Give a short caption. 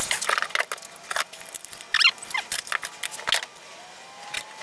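Handheld trim router whining at high speed while it routes a recess into a wood slab.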